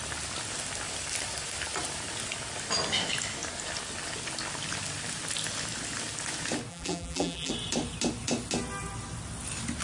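Sattu-stuffed bati deep-frying in mustard oil in a steel kadhai, a steady sizzle. Past the middle, a quick run of about eight metallic knocks as a slotted steel spoon strikes the pan.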